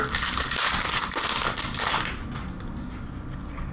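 Rustling and crinkling of trading cards and their packaging being handled, in a few short bursts over the first two seconds, then near quiet.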